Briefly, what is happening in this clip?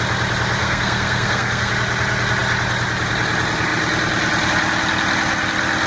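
The 575 hp Detroit Diesel engine of a 1997 Oshkosh T-3000 aircraft rescue truck idling steadily, heard close up in the open engine compartment.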